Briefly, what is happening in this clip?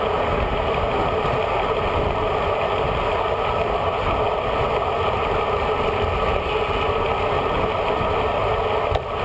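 Steady wind rush and tyre-on-road noise picked up by a handlebar-mounted GoPro Hero HD in its housing on a moving road bicycle.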